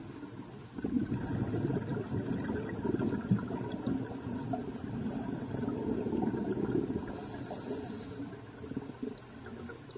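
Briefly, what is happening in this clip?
Scuba regulator breathing heard underwater: short hisses of inhaled air and long stretches of gurgling exhaled bubbles.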